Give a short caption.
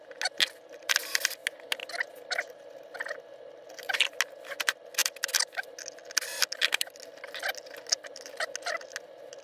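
Workbench handling noise: irregular clicks, knocks and scrapes as wooden frame parts, pliers and a blender motor are handled and the motor is wired and fitted into the wooden frame, over a steady hum.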